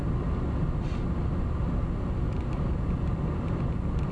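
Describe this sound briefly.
Steady road and engine noise of a car driving slowly, heard from inside the cabin.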